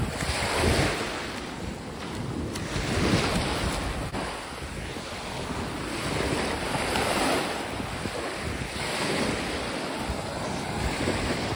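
Small waves washing up a sandy beach, the surf swelling and fading every two to three seconds, with wind rumbling on the microphone.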